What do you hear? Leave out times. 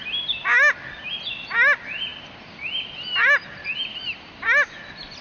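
A pair of paradise shelducks calling on the river.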